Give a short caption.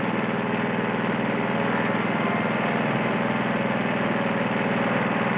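A small petrol lawn mower engine running steadily.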